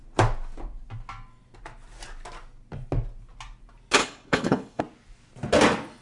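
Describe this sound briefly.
Plastic shrink wrap being cut and torn off sealed hockey card boxes, with irregular crinkling and rustling and a few sharp tears. Now and then a box thunks on the table.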